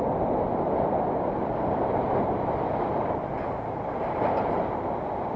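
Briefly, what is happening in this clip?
Steady rushing wind on the microphone of a moving motorbike, blended with the bike's engine and road noise.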